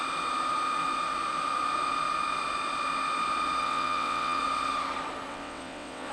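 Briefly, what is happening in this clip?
Doosan DBC-130L-II CNC horizontal boring mill's axis drive whining steadily as the table traverses, ramping down and back up at each of four short stops between moves.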